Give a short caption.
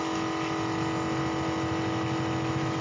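Air compressor running with a steady, unchanging hum, with the hiss of a compressed-air paint spray gun spraying a matte finish.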